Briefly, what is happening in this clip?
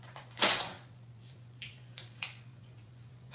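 Foil bag of cotton candy crinkling and crackling as it is handled and pulled open: scattered sharp crackles.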